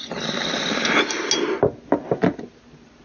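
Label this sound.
handling noise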